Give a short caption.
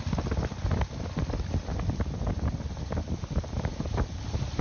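Loud, buffeting rush of wind on the microphone from a boat moving across open water.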